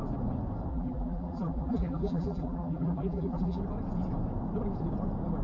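Steady road and tyre noise inside a car's cabin at highway speed, with a faint voice in the background.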